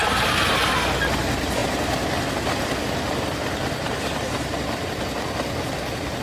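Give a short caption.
Motorcycle being started.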